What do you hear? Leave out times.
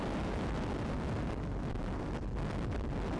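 BMW HP2's two-cylinder boxer engine running as the bike rides along a rough lane.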